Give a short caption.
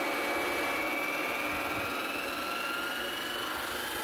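A few faint clicks.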